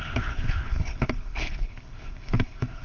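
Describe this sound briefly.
Snowboard sliding and carving down packed snow, the board's scraping hiss over a low rumble of wind on the microphone, with frequent short knocks and thumps as it rides over bumps.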